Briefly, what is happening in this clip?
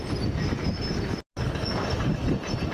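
Steady rushing roar of breaking surf, with a strong low rumble.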